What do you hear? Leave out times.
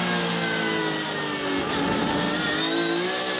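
Porsche 911 GT3 Cup race car's flat-six engine heard from inside the cockpit at racing speed, revving up and stepping through gear upshifts.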